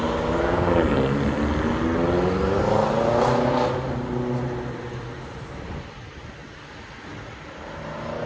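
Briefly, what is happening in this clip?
Supercar engines on a city street, in three spliced clips.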